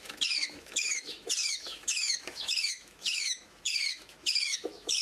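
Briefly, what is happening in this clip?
Budgerigar chick begging.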